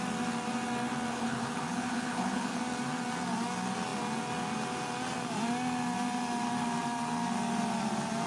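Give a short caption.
Chainsaw running at high speed while carving into wood, its pitch dipping briefly several times as the bar bites into the cut and recovering.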